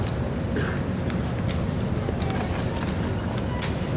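Irregular clicks and slaps of a drill rifle being spun and caught by hand, the stock and metal parts knocking against the palms, with a sharper strike just before the end.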